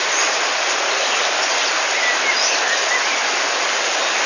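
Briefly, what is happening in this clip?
Heavy rain falling steadily, with faint bird chirps now and then.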